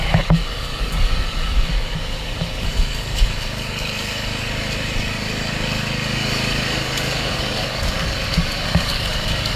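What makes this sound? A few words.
lawn mower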